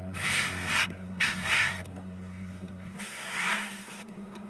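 Airbrush spraying paint in short hissing bursts, about five of them with a longer pause in the middle, as white is laid along a model's panel lines.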